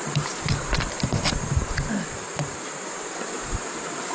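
Insects buzzing steadily at a high pitch, with a quick run of sharp clicks and knocks in the first two and a half seconds.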